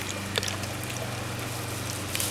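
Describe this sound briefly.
Two Rhodesian Ridgebacks picking gooseberries off a bush and chewing them, heard as scattered sharp crunches and clicks with leaves rustling, over a steady low hum.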